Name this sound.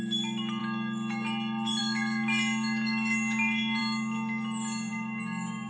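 singing bowl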